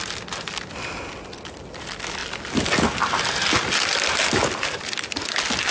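Scattered rustling, crinkling and crunching noises of someone moving and handling things on gravelly ground, quiet at first and busiest from about three to five seconds in.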